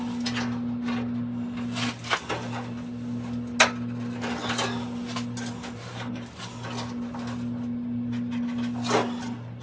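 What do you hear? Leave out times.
Hand-cutting a patch shape at the workbench: a run of irregular sharp snips and clicks, a few much louder, over a steady low hum that pulses on and off.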